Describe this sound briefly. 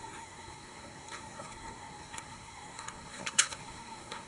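Small irregular clicks and taps of die-cast toy bus and tram models being handled and turned over in the hands.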